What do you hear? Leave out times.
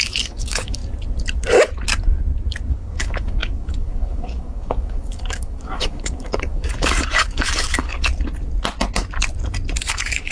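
Cooked eggshells cracking and crinkling as they are peeled by hand, a dense run of small crackles with a few louder crunches, mixed with close-up chewing.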